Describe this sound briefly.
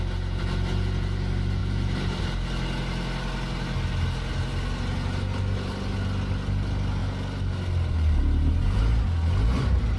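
Renault 750 (4CV)'s small rear-mounted four-cylinder engine running at low speed while the car is driven slowly out of a garage.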